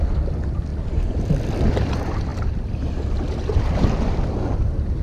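Wind buffeting the microphone over small river waves lapping and splashing against the rocks at the water's edge.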